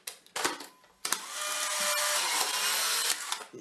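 A few plastic clicks as the Polaroid 1000's film door is snapped shut. About a second in, the camera's motor whirs steadily for about two seconds, ejecting the black cardboard dark slide from the freshly loaded film pack.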